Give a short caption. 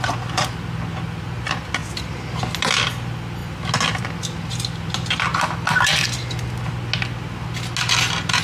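Pliers snipping and pulling rusted wire off a heavily encrusted toy cap gun: irregular sharp clicks and snaps, some in short scraping runs, with small bits of crust dropping into a plastic tub. A steady low hum sits underneath.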